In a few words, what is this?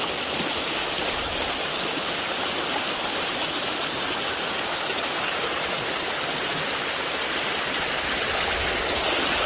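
stream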